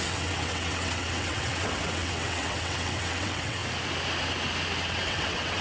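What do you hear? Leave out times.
Textile yarn-winding and warping machinery running: a steady mechanical hum with a hiss of spinning yarn, changing in level from shot to shot.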